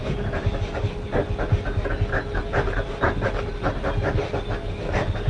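A person sniffing at a dog's face at close range: quick, faint, repeated sniffs through the nose, a few a second.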